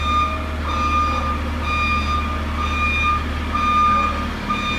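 A school bus's backup alarm beeping in a steady repeating pattern as the bus reverses, over a steady low hum.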